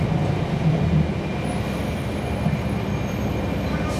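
Inside a NABI 40-SFW transit bus: its Cummins ISL9 diesel engine running, a steady low rumble mixed with cabin and road noise.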